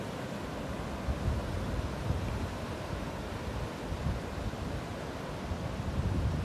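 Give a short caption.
Ocean surf breaking and washing up the shore: a steady rushing noise.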